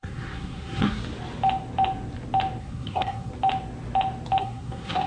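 A phone number being keyed in on a cell phone keypad: a click, then about eight short beeps at one pitch, each with a key click, roughly half a second apart.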